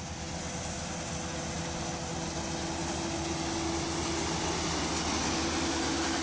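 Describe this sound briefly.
Ajay rice combine harvester running steadily under load while cutting and threshing paddy, heard close alongside: a constant engine drone mixed with the noise of its cutting and threshing machinery.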